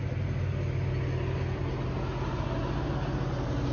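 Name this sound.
commuter train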